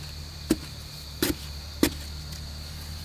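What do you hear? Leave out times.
Insects drone steadily in a high tone.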